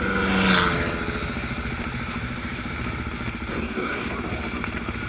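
Motorcycle engines idling steadily, a low pulsing rumble.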